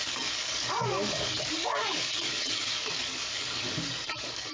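Potato cubes sizzling in hot oil with fried onions in an aluminium pot, stirred and scraped with a wooden spoon: a steady frying hiss. Two short pitched sounds, about a second and two seconds in, are the loudest moments.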